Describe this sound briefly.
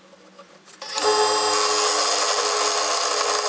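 Wood lathe motor running with a steady hum while a hand-held turning tool scrapes shavings off the spinning wooden blank.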